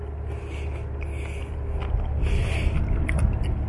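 Soft, faint scraping and squishing of a very soft, overripe fig being pulled apart by hand, over a steady low rumble.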